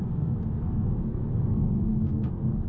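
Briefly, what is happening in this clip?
Peugeot 508 PSE plug-in hybrid on the move: a steady low driving rumble.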